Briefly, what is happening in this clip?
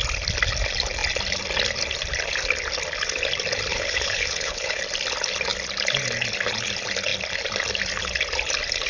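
Small mountain stream trickling and babbling over rocks, a steady, even rush of water.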